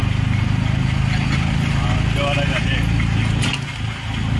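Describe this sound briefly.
Auto-rickshaw's small engine running under the passenger seat, heard from inside the open cabin.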